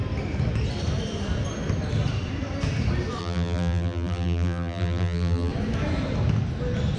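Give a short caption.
Echoing gym ambience at a basketball game: a basketball bouncing on the hardwood floor, short high-pitched sneaker squeaks, and indistinct voices of players and spectators.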